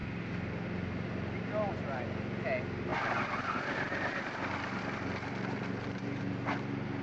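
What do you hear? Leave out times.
Small engine of a children's youth four-wheeler (ATV) idling steadily.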